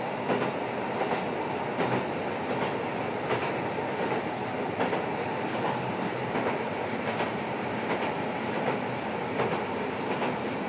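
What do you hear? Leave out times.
Running noise inside a KiHa 125 diesel railcar, heard from a seat directly above its diesel engine with the window slightly open: a steady mix of engine and wheel noise.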